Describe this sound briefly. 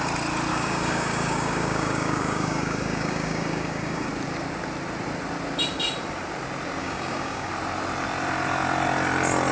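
Engine and road noise of a vehicle being driven at night, running steadily and easing up and down a little with speed.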